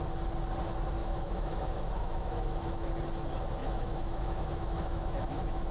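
Steady low rumble of idling engines with a constant hum over it.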